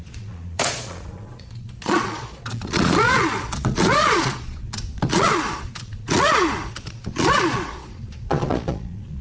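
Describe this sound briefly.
Handheld power driver spinning bolts out of a 6L90E transmission valve body: a long run of short whirring bursts, each rising and falling in pitch, with clicks and knocks of metal bolts and tools in between.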